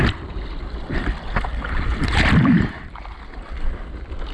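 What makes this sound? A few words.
water splashing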